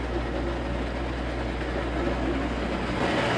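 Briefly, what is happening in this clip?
Powered tender lift motor hoisting the tender.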